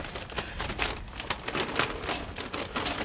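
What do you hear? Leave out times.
Charcoal briquettes pouring from a paper bag into a kettle grill, a continuous rapid patter of small knocks as they tumble onto the grate and into the bowl.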